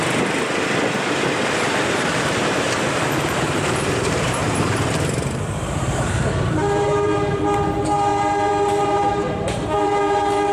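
For the first six seconds a steady rushing noise of wind and road travel. Then, about seven seconds in, a CC201 diesel locomotive's horn sounds two long blasts of several tones together, the second shorter.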